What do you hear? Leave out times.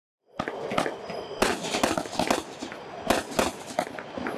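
A 25-shot, 200-gram consumer fireworks cake (Dominator Purple Party) firing its shots in quick succession.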